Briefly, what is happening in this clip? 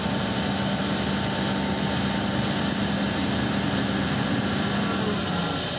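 Sullair portable air compressor with a Caterpillar 3306 inline-six diesel running, under a steady hiss of air.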